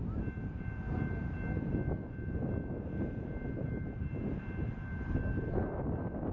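Rail maintenance machine's diesel engine running at idle, a low rumble with a steady high whine held over it from just after the start.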